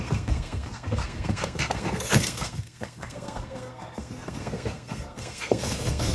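Young Portidoodle puppies scampering and wrestling, their claws clicking and pattering on the floor in quick irregular taps, with a few small puppy noises.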